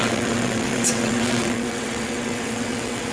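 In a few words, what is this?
workshop hum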